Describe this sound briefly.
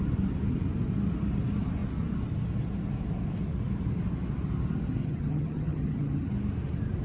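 Steady low rumble of road traffic, with faint crinkles of a thin plastic bag being opened and pulled over a drink cup.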